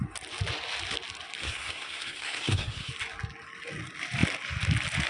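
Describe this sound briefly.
Clear plastic wrapping crinkling and rustling as a kite-string spool (charkhi) is unwrapped and handled, with occasional dull bumps.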